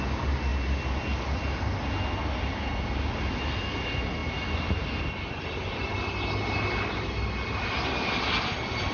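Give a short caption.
Boeing 737-400F's CFM56 jet engines on final approach, getting closer, over a steady road-traffic rumble.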